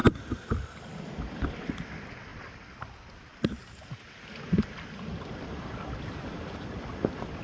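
Shallow rocky stream running steadily, with a few sharp knocks from hands and feet in the water and on the stones.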